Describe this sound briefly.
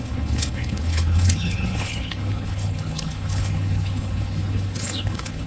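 House sparrows feeding at a seed saucer.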